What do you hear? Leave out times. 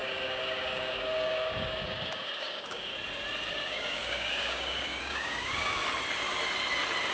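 Small battery-powered electric motor and gearing of a Playmobil RC diesel shunter whining as the locomotive runs along plastic track. The pitch rises and falls as it goes.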